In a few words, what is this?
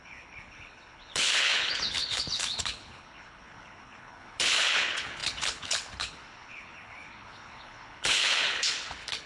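rifle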